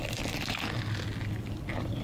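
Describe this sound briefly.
Biting into and chewing a fried chicken drumstick: soft crunching of the breaded crust, with a few sharp crackles.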